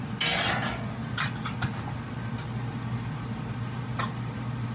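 A frying pan set down on a gas stove's metal grate: one sharp clank about half a second in that rings briefly, followed by a few lighter knocks and clicks, over a steady low hum.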